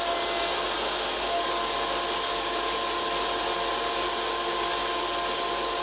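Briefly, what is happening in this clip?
DeWalt benchtop thickness planer running steadily at full speed, a loud motor-and-cutterhead whine with a high steady tone.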